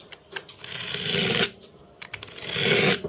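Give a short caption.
Intermittent scraping, rubbing and sharp clicks of hand work on a small wooden block: a metal bolt being fitted into the wood, a hand tool drawn along it, and pieces being handled and set down on the bench.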